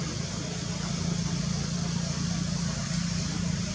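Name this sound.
hum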